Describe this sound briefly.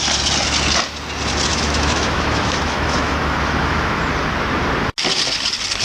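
HPI Savage Flux RC monster truck's brushless electric motor and drivetrain whining on a 6S LiPo pack, the high-pitched whine rising and falling in pitch over and over as the truck speeds up and slows.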